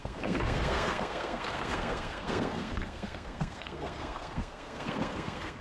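Water sloshing and splashing around an inflatable kayak, with a few short knocks as the paddle is handled, and wind on the microphone.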